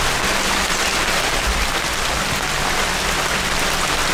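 Steady rain falling, an even hiss with scattered ticks of individual drops.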